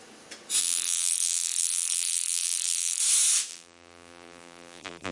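Compressed-air blow gun blasting a steady hiss for about three seconds, blowing chips off the milled parts and the vise, then cut off sharply. A short knock near the end.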